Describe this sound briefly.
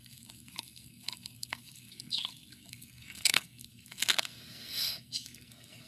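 Dog chewing and gnawing a piece of raw rabbit.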